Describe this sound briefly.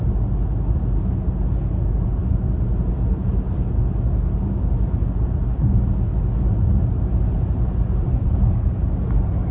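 Steady car road noise heard from inside the cabin at motorway speed: a loud, low, even drone of tyres and engine, with a few faint ticks now and then.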